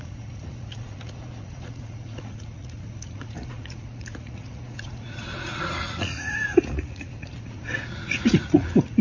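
A young dog chewing and biting at a piece of gompi seaweed held in the fingers: mouth noises begin about five and a half seconds in, and a quick run of sharp bites comes in the last two seconds. A steady low hum runs underneath.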